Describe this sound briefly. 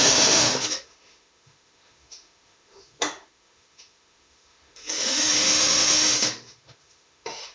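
Industrial single-needle lockstitch sewing machine stitching cotton bias binding along the edge of a patchwork rug.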